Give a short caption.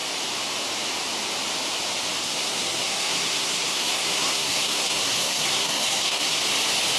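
Mountain stream and waterfall rushing steadily.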